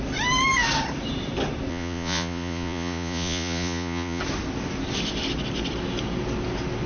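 A cat meows once, a short call that rises and then falls in pitch, followed by a few light scuffs and clicks over a steady low hum.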